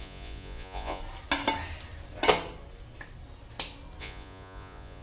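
Metal lid and frying pan clattering: a silver pot lid is set down onto the pan of frying rice with one loud clank about two seconds in, among a few lighter clinks.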